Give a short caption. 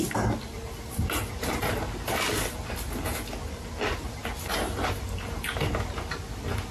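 Close-up eating sounds of two people eating with their hands: irregular chewing, lip-smacking and crisp crunches, with small clicks of fingers and food against the plates.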